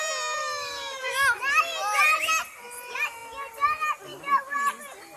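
Young children's high-pitched voices: one long drawn-out call over the first half, then short calls and chatter.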